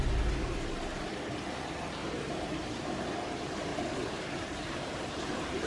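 Bath taps running, water gushing steadily into the tub as the bath fills.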